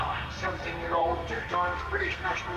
125cc motorcycle race ... part one ... Starkeys ... Donington Park ... race and associated noise ... Sony ECM 959 one point stereo mic to Sony Minidisk ...